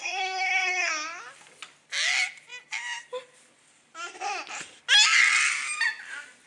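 A baby's voice: a drawn-out whiny cry, then short squeals and babbling, and a loud shrill squeal about four and a half seconds in, with another long whiny cry starting near the end.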